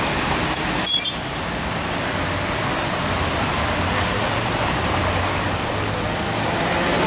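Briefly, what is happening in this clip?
City street traffic and trams running on the tracks: a continuous rumble of passing vehicles.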